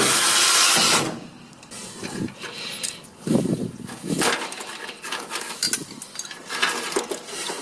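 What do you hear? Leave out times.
Hands dismantling a sheet-metal gas furnace cabinet: scattered clicks, knocks and rattles of metal parts and screws.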